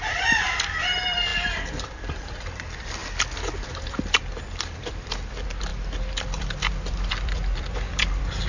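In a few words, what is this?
rooster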